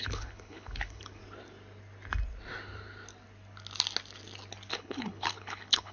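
Close-miked chewing and crunching of crisp pan-fried vegetable dumplings, with short sharp mouth clicks and a louder crunchy bite about four seconds in.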